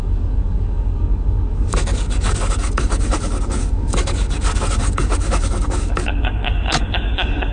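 Pen scratching across paper in quick strokes as a document is signed, over a steady low hum. The scratching turns duller and more evenly spaced near the end.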